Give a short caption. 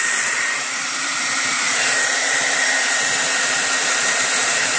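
Hair dryer running steadily.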